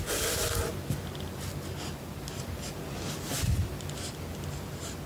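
X-Acto knife blade scoring a curved cut into a peel-and-stick vinyl tile: a few short scratchy strokes, the loudest about half a second in.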